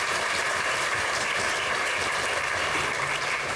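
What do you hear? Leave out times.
Audience applauding steadily.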